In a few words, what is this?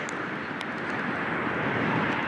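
outdoor ambience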